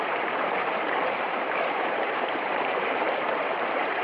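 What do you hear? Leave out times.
Small stream of water running and splashing over rocks: a steady, even rush.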